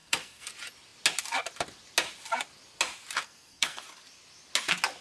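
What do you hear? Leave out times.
Machete chopping and cutting bamboo: a run of sharp, irregular knocks and clicks, with a few heavier thumps.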